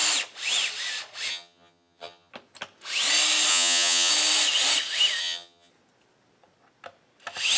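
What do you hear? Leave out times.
Cordless drill driver running in several short bursts as it drives wood screws through a chrome neck plate into a bolt-on guitar neck. Each run starts with a rising whine as the motor spins up, and the runs are separated by quiet gaps with a few small clicks. The screws are being driven in but not yet tightened fully.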